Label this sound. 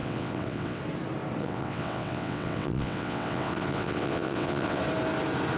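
car engine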